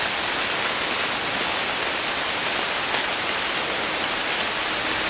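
Steady rain falling through the woods, an even hiss at a constant level.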